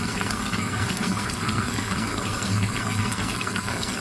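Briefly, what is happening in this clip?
Fish tagine simmering in its pot over a gas burner: a steady, soft bubbling hiss with faint small pops.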